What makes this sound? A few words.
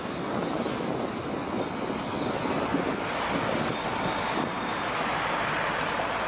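truck engine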